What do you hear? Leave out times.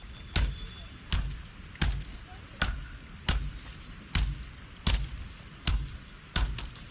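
Steady chopping.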